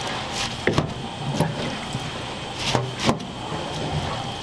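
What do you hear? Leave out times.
A few sharp clicks and knocks from kitchen handling.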